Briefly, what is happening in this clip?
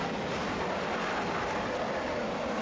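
Montaz Mautino detachable gondola cabin running through the sheave assembly at the station entrance.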